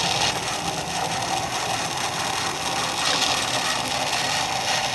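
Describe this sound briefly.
Battery-powered TOMY Trackmaster toy engine running along its plastic track, its small geared motor whirring with a steady run of small clicks.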